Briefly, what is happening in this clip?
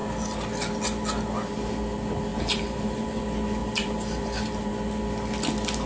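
Mouth noises from eating a frozen ice pop out of its plastic sleeve: wet sucking with scattered small sharp clicks and crinkles from bites and the plastic tube. A steady hum runs underneath.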